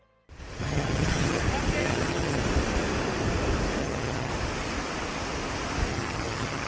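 Ocean surf washing ashore with wind buffeting the microphone, a loud, gusty rush of noise that cuts in suddenly about half a second in.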